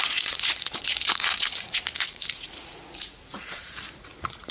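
Thin clear plastic bag crinkling and crackling as it is handled. The crackles are dense for about two and a half seconds, then thin out to a few faint ticks.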